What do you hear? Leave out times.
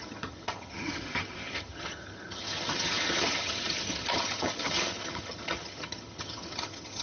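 Handling noise of cut flowers being arranged: soft rustling of leaves and stems and scattered small clicks as rose stems are pushed into wet floral foam.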